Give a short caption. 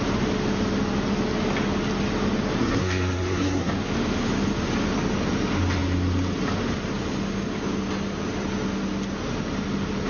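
Steady traffic noise of vehicles crossing a bridge.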